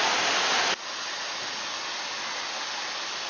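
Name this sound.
waterfall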